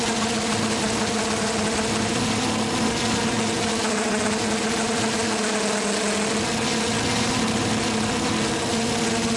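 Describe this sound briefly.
Quadcopter's four brushless motors and 9-inch propellers humming steadily while it hovers, the pitch wavering slightly.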